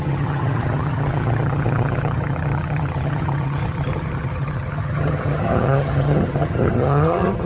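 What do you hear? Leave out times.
BMW 328i's 2.0-litre turbocharged four-cylinder with its muffler and resonator deleted: it fires up suddenly and holds a steady idle.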